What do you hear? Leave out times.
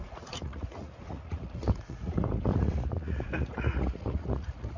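Wind buffeting the microphone on a small fishing boat, with scattered knocks, clunks and rustles of handling.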